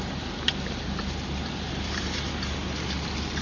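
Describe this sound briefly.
Steady low hum of a parked car idling, heard from inside the cabin, with scattered crinkles and clicks of an aluminium foil takeout tray being handled.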